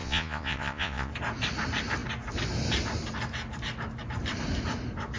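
A coin scraping the scratch-off coating off a paper lottery ticket in quick, repeated strokes.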